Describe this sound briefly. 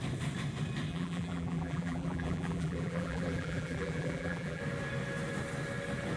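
Pere Marquette 1225, a 2-8-4 Berkshire steam locomotive, approaching with a steady low rumble.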